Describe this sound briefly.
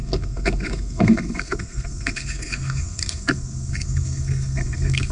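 Small plastic clicks and rattles as a Glowshift air-fuel ratio gauge's wire connector is plugged in and the gauge is pushed into a plastic pillar gauge pod. A low steady hum runs underneath.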